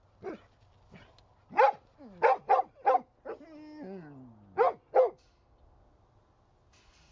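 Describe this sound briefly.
Dog barking in short, sharp barks that come in clusters.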